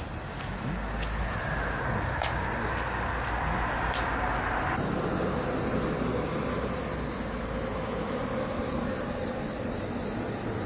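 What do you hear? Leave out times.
Crickets and other night insects chirring steadily as one continuous high trill.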